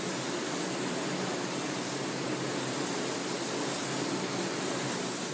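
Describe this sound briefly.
Steady hiss of compressed air through a gravity-feed spray gun applying automotive paint, over the even rush of paint-booth ventilation with a faint low hum.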